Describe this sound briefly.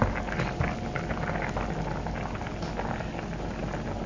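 Thick chicken and vegetable soup boiling in a wide pan on an electric hob, a steady crackle of bursting bubbles.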